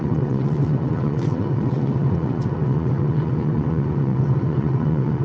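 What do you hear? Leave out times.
Cabin noise of a Boeing 737-800 taxiing: its CFM56-7B engines running at a steady low power, a deep hum with a faint whine above it, heard through the fuselage from a window seat over the wing. The pitch and level stay even, with no spool-up for the takeoff run.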